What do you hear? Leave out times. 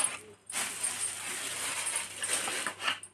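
Thin plastic bags crinkling and a plastic bottle crackling as the bags are pushed and squeezed into the cut bottle by hand, in irregular rustles and sharp crackles.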